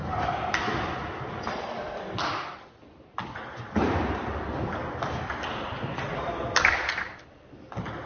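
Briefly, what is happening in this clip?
Table tennis ball clicking off the rackets and the table in a rally of quick, repeated hits, with more ball clicks from a neighbouring table.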